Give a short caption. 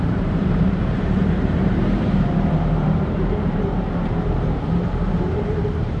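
Steady low hum of a motor vehicle engine running, over a noisy traffic-like background.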